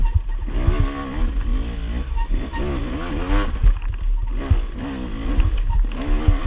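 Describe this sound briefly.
Enduro dirt bike's engine revving up and down constantly as it is ridden over a rough woods trail, with knocks and rattles from the bumps.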